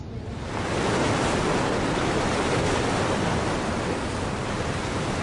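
Steady rushing of wind and ocean surf, with wind on the microphone. It swells about a second in and eases slightly near the end.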